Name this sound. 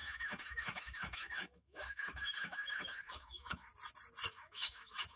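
hand file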